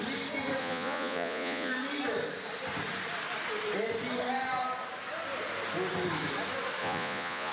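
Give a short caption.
Indistinct voices talking without pause over a steady background hiss.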